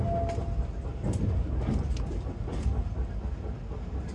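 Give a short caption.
Heritage railway train running along the track, heard on board: a steady low rumble from the wheels with irregular clicks and knocks from the rails.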